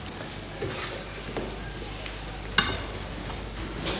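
A kitchen knife cutting into a mooncake on a china plate, the blade giving one sharp click against the plate about three seconds in, over a steady low hum and hiss.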